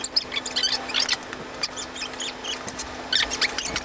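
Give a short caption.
A run of short high squeaks and small clicks over a faint steady hum.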